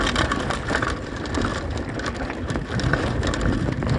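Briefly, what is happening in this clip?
Downhill mountain bike rolling over a loose gravel trail.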